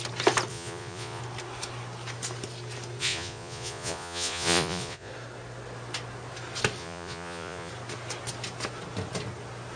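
Handling noises: scattered light knocks and clicks as a raw turkey is moved about in a foil roasting pan and set in a stainless-steel electric smoker, whose metal door is swung shut near the end. A steady low hum runs beneath.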